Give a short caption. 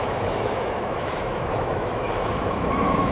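New York City subway train running, its steel wheels squealing in thin high tones over a steady rumble.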